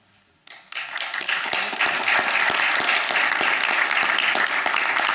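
An audience breaks into applause about a second in, after a moment of near silence, and it quickly swells into steady clapping.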